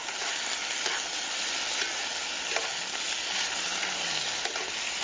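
Squid searing with minced garlic in a hot pan: a steady sizzle, with a few faint clicks from stirring.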